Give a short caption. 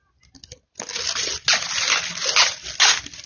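A disposable face mask being handled and put on close to the microphone.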